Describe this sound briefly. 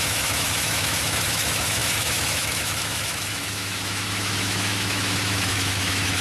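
Bristol Hercules fourteen-cylinder, double-row sleeve-valve radial aero engine running steadily with its propeller turning, a deep even drone.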